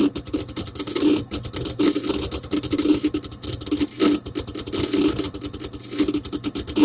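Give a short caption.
Hard disk drive inside a Dell Dimension 4700 desktop computer, recorded from inside the case: a few scattered seek clicks over the steady hum of the running machine.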